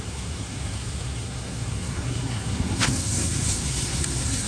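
Small 0.75 kW single-phase electric pressure washer with a twin ceramic-plunger pump running under load, its high-pressure water jet spraying with a steady hiss over the motor's hum. About three seconds in, the hiss grows louder and brighter.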